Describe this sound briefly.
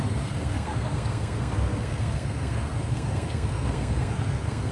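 Steady low hum of a hawker-stall kitchen, with faint voices in the background.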